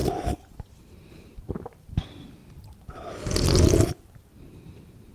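A person slurping a drink loudly: two long slurps about three and a half seconds apart, each lasting about a second, with a few small mouth clicks between them.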